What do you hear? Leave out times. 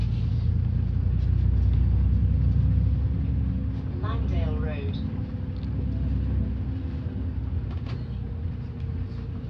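Upper-deck interior of a moving double-decker bus.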